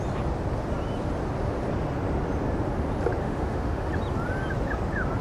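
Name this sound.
outdoor ambience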